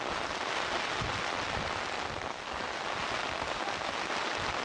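Steady hiss of outdoor weather noise on the camcorder microphone, with a few low buffets a second or two in.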